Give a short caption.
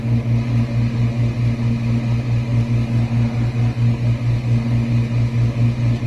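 Steady low mechanical hum with a fast, even pulse, like a small motor or appliance running, with a few faint clicks.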